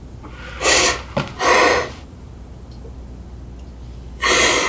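A person's heavy, gasping breaths: two close together about a second in and a third near the end.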